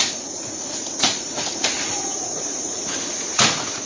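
Three sharp cracks, the last about two seconds after the second, over a steady high insect drone.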